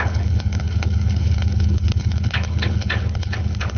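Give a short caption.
Stick (shielded metal arc) welding in the overhead position: the arc crackles and sputters steadily as the electrode burns along the seam.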